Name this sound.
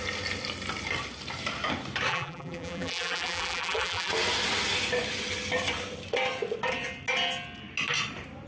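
sizzling oil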